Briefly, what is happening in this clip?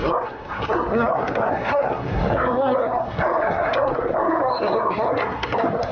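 Several dogs barking and yelping over one another without a break.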